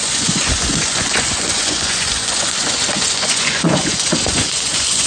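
Steak sizzling on a charcoal kettle grill as barbecue sauce is brushed on, a steady fine hiss with small crackles. One short knock about four seconds in.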